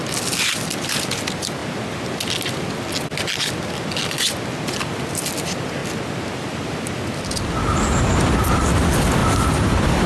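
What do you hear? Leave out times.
Banana stem being peeled by hand: scattered crisp cracks and tearing sounds as the fibrous outer sheaths snap and strip off.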